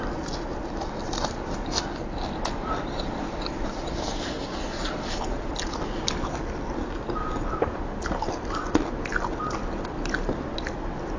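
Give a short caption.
Close-up chewing and biting as a man eats bún đậu mắm tôm (rice vermicelli, fried tofu and herbs), with scattered small clicks and crunches.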